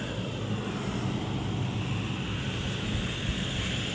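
Steady low rumble of outdoor neighbourhood noise with no distinct events, in an area the speaker says is noisy from house-construction work going on nearby.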